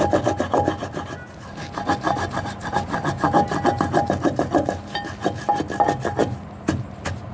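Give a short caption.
Wooden pestle grinding soaked poppy seeds in a terracotta kundi, the clay mortar: a grating, scraping rub in quick repeated strokes. It eases off briefly a couple of times.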